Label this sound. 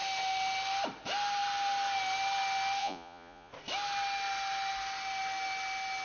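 air drill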